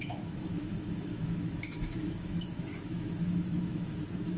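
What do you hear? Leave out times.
Sauce bubbling at a hard boil in a wok over a steady low hum.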